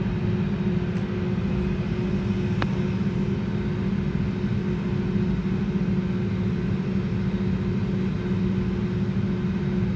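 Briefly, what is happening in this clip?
Airbus A320neo's jet engines running steadily at low power, heard from inside the cabin: an even low drone with a steady hum, no rise in pitch.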